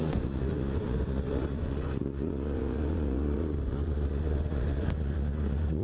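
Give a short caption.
A group of motorcycle engines idling and revving, with pitches rising and falling as bikes rev and pull away.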